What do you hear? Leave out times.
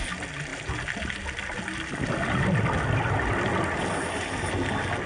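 Scuba diver breathing through a regulator underwater.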